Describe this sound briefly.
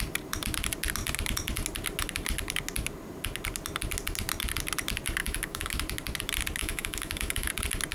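Typing at normal speed on an Akko ACR Pro Alice Plus Alice-layout mechanical keyboard. It has stock Akko Crystal switches, a polycarbonate plate, gasket mounting and ASA-profile keycaps. The keystrokes come as a fast, continuous patter of clacks with a few brief pauses.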